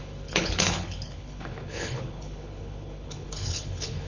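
Kitchen handling sounds: a clattering knock as a raw potato is picked up from a bowl about half a second in, then a few short scrapes of a hand vegetable peeler on potato skin near the end.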